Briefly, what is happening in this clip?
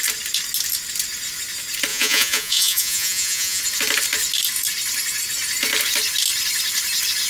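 Brass .223 cases and bullets clinking as rounds are loaded one after another on a small hand reloading press.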